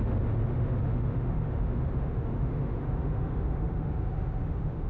Jet airplane take off with strong ground whoosh.